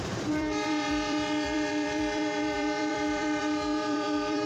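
Horn of a CC 206 diesel-electric locomotive sounding one long blast of several tones together, starting about half a second in. Underneath is a steady rumble.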